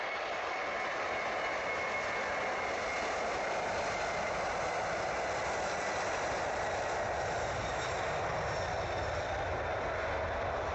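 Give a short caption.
Boeing 747 freighter's four jet engines at take-off power during the take-off roll.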